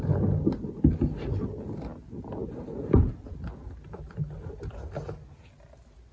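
Tight-fitting cardboard lid of an iPad Pro box being worked off its base by hand: soft rubbing and handling noises, with one sharp knock about three seconds in. The handling dies away about five and a half seconds in.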